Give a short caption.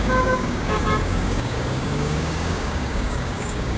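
Busy city street traffic: car and taxi engines running and passing, with a few short horn toots.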